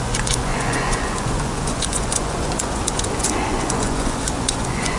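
Light, irregular clicks and taps of a black plastic 13-pin plug body and its wires being handled and pushed together in the hands.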